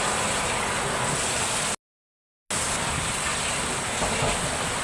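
Tap water running steadily into a kitchen sink during dishwashing, with a small knock of an item in the sink about four seconds in. The sound cuts out completely for under a second near the middle.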